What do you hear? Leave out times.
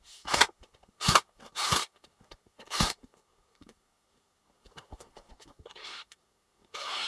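Drywall sheets being handled and fitted by hand: irregular knocks and thuds as the boards are pushed and bumped into place, with a few short scrapes.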